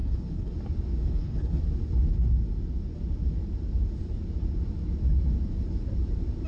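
Steady low rumble of a Virginia Railway Express train running, heard from inside a Gallery IV bilevel trailer car, with a brief high tone near the end.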